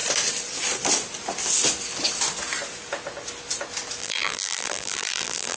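Pages of a paperback picture book being turned and flipped, a light paper rustling with three sharper page flaps in the last two seconds.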